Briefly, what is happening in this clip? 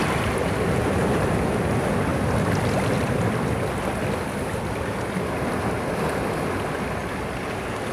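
Sea waves breaking and washing in among boulders on a rocky shore, water rushing and draining between the stones, the level gently swelling and easing as each wave comes in.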